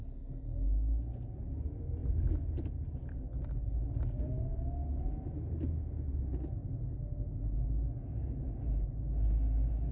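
Car cabin noise while driving: a steady low engine and road rumble, with small rattles and clicks.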